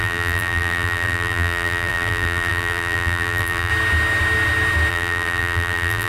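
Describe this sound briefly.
Steady background hiss and hum with a thin, constant high whine, broken only by a few faint clicks.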